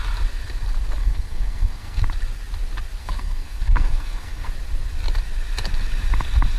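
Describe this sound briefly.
Irregular low thuds and knocks of someone clambering down rocks, shoes and hands landing on stone and jostling a body-worn camera, over a steady faint wash of sea water.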